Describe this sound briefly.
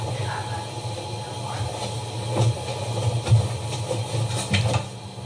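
A steady low hum with scattered short clicks and knocks.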